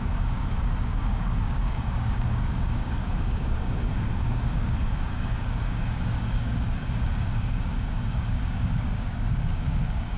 Moorlinse, Berlin Buch - near the pond, ambience
08:19 Moorlinse, Berlin Buch